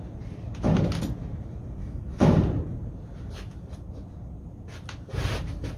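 A few dull clunks and knocks: three louder ones, the loudest about a third of the way in, with lighter clicks between them.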